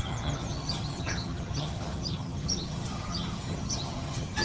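Birds chirping in short, high calls scattered throughout, over a steady low rumble.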